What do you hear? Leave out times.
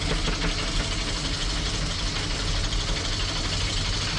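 Maxwell RC10 electric windlass motor running steadily, hauling in anchor chain with its clutch tightened, while the chain links rattle down into the chain locker.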